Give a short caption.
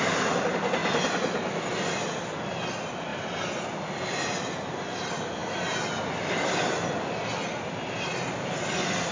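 Intermodal freight train cars rolling past at speed: steel wheels clattering over the rail in a steady repeating rhythm, with some wheel squeal.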